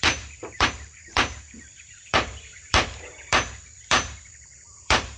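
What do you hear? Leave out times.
Hammer driving nails into wood.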